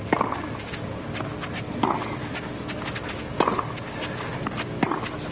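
Tennis ball hit back and forth in a baseline rally on a green clay court: four racket strikes about a second and a half apart, with softer ticks between them.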